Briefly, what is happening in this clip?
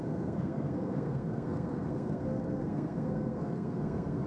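Steady cabin noise inside a Boeing 737-300 in flight: the even rumble of its CFM56 engines and the rush of air over the airframe, heard from a window seat over the wing, with a faint steady hum running through it.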